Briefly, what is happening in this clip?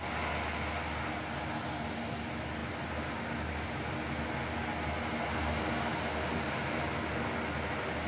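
US Navy LCAC assault hovercraft's gas turbines and ducted propellers running in a steady drone that grows slowly louder as the craft approaches.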